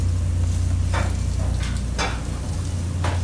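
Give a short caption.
Steady low hum of commercial kitchen equipment, with scattered sharp clicks and clinks of metal tongs and utensils on the steel counter and cutting board.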